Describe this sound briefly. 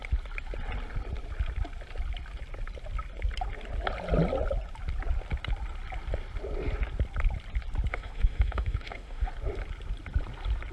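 Muffled water sloshing and gurgling around an underwater camera, with a steady low rumble and many small scattered clicks.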